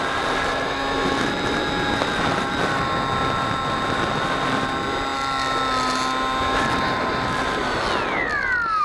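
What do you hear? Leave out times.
Brushless electric motor and propeller of a Bixler 2 RC plane heard from on board: a steady whine over a hiss, its pitch shifting slightly with throttle.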